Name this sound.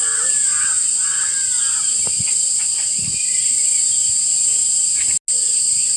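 crow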